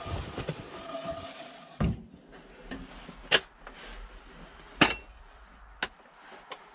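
A snow shovel scraping over a dirt floor, ending in a dull thump, then three sharp knocks, the middle one the loudest, as a wooden post is handled into place.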